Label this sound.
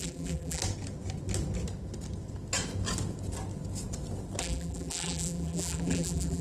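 laptop cover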